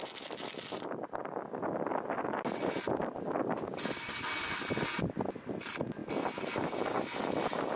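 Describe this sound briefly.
MIG welding arc crackling as it joins stainless steel to mild steel with 309 wire under straight argon.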